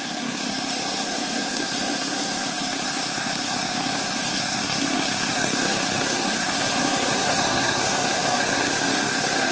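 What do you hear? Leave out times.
Ingersoll Rand vertical-tank electric air compressor running steadily, its motor and piston pump charging the tank.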